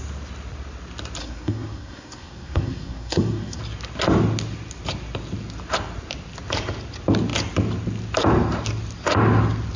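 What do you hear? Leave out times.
White slime being kneaded and folded by hand in a dish to mix in food colouring, making sticky clicks and small pops as it is pressed and pulled.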